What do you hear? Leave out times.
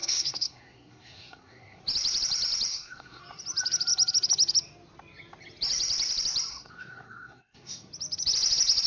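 A mantenan songbird singing.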